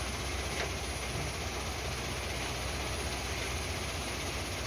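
Crusher plant running: a steady, loud machinery drone with a strong low rumble.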